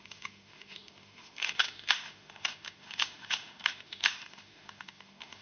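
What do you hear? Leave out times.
A plastic 2×2 Rubik's cube being turned quickly by hand during a solve: irregular clicking and clacking of the layers, in quick runs with short pauses.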